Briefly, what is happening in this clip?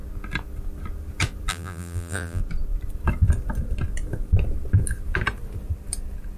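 Irregular plastic clicks and small knocks from a PocketBook 614 e-reader's plastic case being pressed together by hand, its latches snapping in as the top part is fitted.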